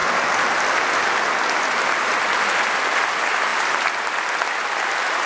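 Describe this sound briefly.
Concert audience applauding steadily.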